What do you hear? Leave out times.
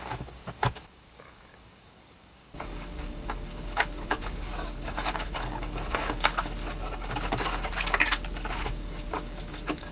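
Hands working small plastic parts and wires inside a foamboard model airplane fuselage: scattered light clicks, taps and scratches.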